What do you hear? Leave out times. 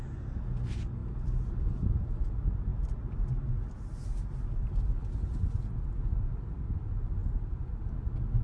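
Steady low rumble of a car in motion, heard from inside the cabin, with a few faint clicks.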